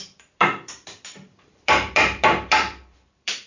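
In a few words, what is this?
mallet and chisel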